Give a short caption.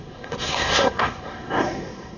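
Crinkling and rustling of a small packet and a paper sheet being handled.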